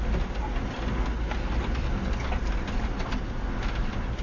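Off-road vehicle driving slowly over a rough dirt track: a steady low rumble from the engine and tyres, with frequent short knocks and rattles as it bumps over the ruts.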